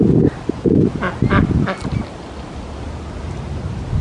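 Domestic ducks giving a few short quacks between about one and two seconds in, after a brief low rumble at the start.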